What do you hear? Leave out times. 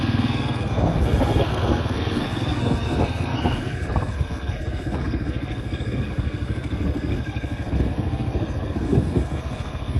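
Farm bike engine running at a steady pace while riding across a paddock, with wind rushing over the microphone.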